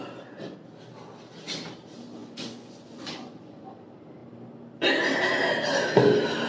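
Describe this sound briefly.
A woman crying with emotion.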